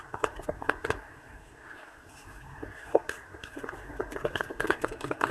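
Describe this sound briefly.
A utensil tapping and scraping against a bowl while cake batter of flour and cocoa powder is beaten by hand.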